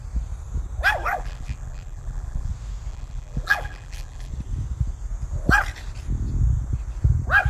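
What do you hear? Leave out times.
Pomeranian barking.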